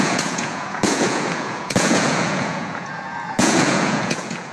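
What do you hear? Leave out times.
Fireworks going off at close range.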